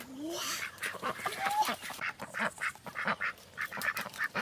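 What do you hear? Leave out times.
Domestic ducks quacking, with many short calls in quick succession.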